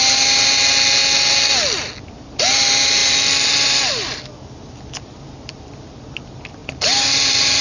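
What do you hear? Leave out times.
Cordless electric screwdriver backing out small screws: three short runs, each a steady whine that winds down as it stops.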